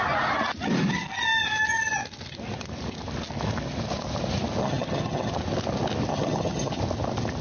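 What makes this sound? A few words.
rooster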